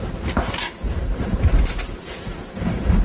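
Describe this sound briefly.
Long knife sawing through the bottom layer of a baked cake: faint, irregular scraping strokes as the blade cuts through crumb and crust, with a few soft low bumps.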